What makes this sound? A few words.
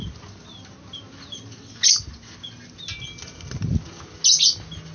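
birds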